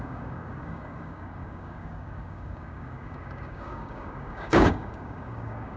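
An SUV's hood is slammed shut, a single loud bang nearly four and a half seconds in, over a steady low hum.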